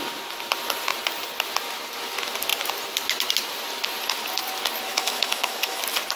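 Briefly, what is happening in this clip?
A child's sneakered footsteps and hops on a concrete sidewalk: irregular sharp taps and scuffs.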